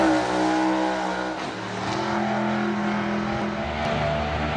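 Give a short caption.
Drag-racing pickup's engine at full throttle, its pitch rising as it launches off the line.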